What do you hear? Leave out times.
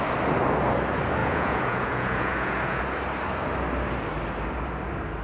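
Gulfstream G550 business jet taxiing.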